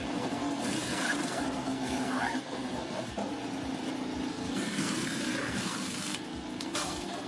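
IndyCar pit stop: the car's engine idles steadily while pneumatic wheel guns run in three long rattling bursts on the wheel nuts during the tyre change.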